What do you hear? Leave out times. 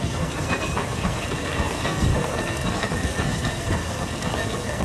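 Case steam traction engine working under heavy load pulling a gang plow: steady exhaust beats with a hiss of steam.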